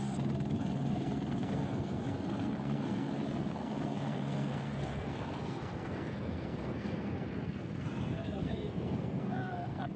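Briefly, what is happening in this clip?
Helicopter running on the ground close by: a loud, steady engine-and-rotor noise with a thin high whine over it.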